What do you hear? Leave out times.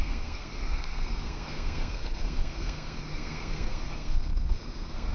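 Wind rumbling on the microphone over a low, steady engine-like drone.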